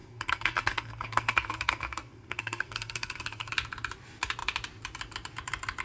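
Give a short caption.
Typing on a Keychron Q11 split mechanical keyboard: fast runs of keystrokes.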